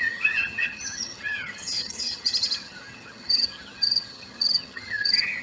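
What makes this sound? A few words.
parrot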